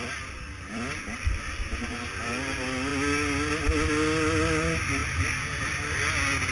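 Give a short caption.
KTM 150 SX two-stroke motocross engine heard from the rider's helmet camera, revving up in long rising sweeps and dropping sharply off the throttle over and over as the bike is ridden hard round a dirt track. A few sharp thumps stand out.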